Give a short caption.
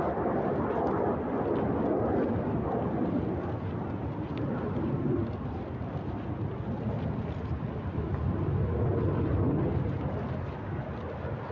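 Uneven outdoor rushing noise that swells and fades, like wind buffeting the phone microphone, with no speech.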